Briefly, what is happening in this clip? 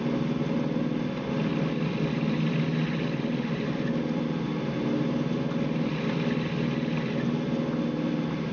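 Atlas-built Craftsman metal lathe running steadily under power, its spindle turning a small rod in the three-jaw chuck while a cut is taken.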